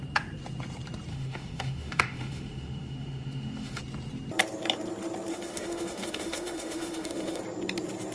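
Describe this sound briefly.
Small screwdriver turning the screws in the base of a diecast model car: scattered light clicks and scrapes over a steady low hum.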